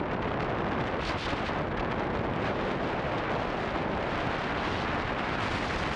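Loud, steady wind rushing over the microphone of a camera riding on a moving motorbike.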